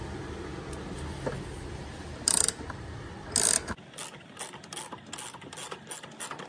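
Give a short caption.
Ratchet clicking as it spins the strut-top nut off a BMW M2's front strut.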